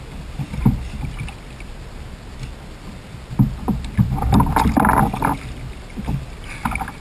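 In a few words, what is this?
kayak hull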